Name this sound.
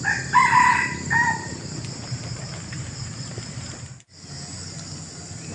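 rooster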